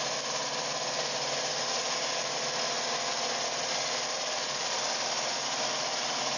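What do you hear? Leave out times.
Homemade drum sander running on a small 80-watt electric motor, a steady hum and whir from the motor and sandpaper drum as a board is fed under it. The motor is badly underpowered for the job: it barely comes up to speed, where at least a kilowatt is wanted.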